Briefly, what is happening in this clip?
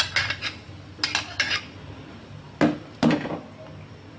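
Metal ladle clinking against the aluminium pot while stirring soup: about ten sharp clinks in irregular clusters.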